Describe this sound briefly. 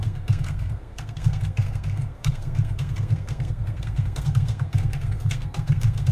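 Typing on a computer keyboard.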